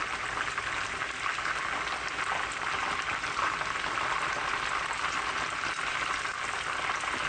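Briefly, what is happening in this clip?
Chicken pieces shallow-frying in hot oil in a pan, making a steady sizzle.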